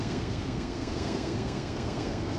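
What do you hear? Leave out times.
Freight train of enclosed autorack cars passing close at speed: a loud, steady noise of steel wheels rolling on the rails.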